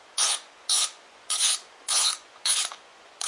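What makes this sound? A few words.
fishing reel drag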